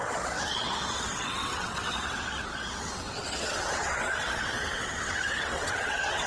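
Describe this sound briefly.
Small 1/16-scale electric RC cars (SG1603 and SG1604) driving on tarmac, their motors whining up and down in pitch again and again as they speed up and slow down.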